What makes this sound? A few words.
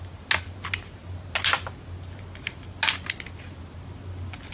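plastic packaging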